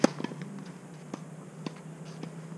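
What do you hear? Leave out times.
Tennis balls being struck with rackets on a clay court.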